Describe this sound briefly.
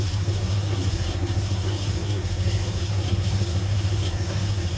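Electric potter's wheel motor humming steadily while the wheel spins, with a faint rubbing of wet hands on the turning clay bowl.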